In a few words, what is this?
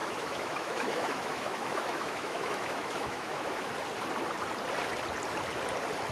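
ambient noise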